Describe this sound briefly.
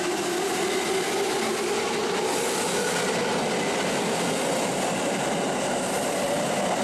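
Kintetsu 7000-series electric train pulling away, its VVVF inverter and traction motors whining in a steadily rising pitch as it accelerates, over the running noise of wheels on rail.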